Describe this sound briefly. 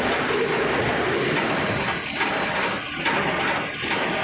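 Veneer peeling line machinery running.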